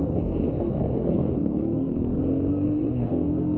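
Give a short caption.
Dirt bike engine running hard on the move, its pitch climbing under throttle and dropping back again and again as the rider works through the gears, over a constant rush of wind and noise from the ride.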